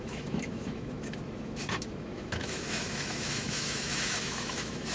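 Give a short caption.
Steady low hum inside a car cabin, with small clicks of chewing.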